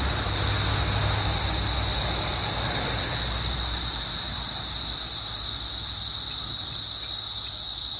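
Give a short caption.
Steady high-pitched chirring of crickets.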